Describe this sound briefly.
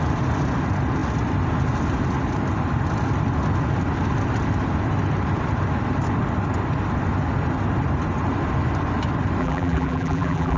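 Steady engine and tyre noise heard inside the cabin of a GMC vehicle cruising along a highway.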